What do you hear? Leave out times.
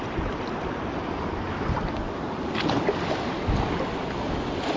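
Shallow seawater sloshing and splashing around a person's legs as they wade through the shallows, with small waves lapping and wind buffeting the microphone.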